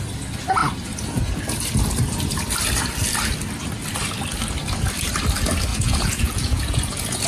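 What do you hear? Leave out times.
Water running from a garden hose and splashing onto the vinyl floor of a shallow inflatable paddling pool, with a few soft knocks scattered through it.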